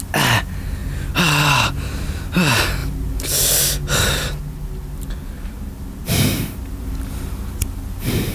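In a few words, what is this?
breathing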